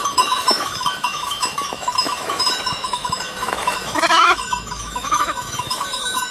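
Sheep bells tinkling and clinking from a grazing flock, with a single lamb bleat about four seconds in.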